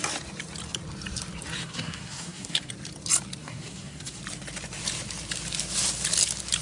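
Close-up eating sounds: chewing and biting, with scattered crisp clicks, over a steady low background rumble.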